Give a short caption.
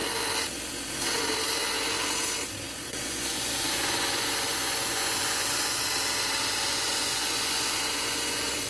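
A small bench belt grinder running with a bed-frame steel knife blank pressed against the belt.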